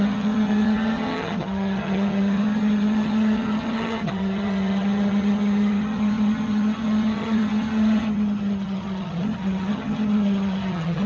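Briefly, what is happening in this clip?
In-cabin sound of a SAIC Volkswagen Lamando GTS touring car's 2.0-litre turbocharged four-cylinder engine at racing speed. The engine note falls under braking and jumps back up at downshifts.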